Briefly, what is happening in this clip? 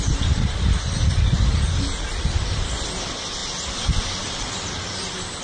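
A large flock of small birds calling together, a dense, unbroken chatter of many overlapping high chirps.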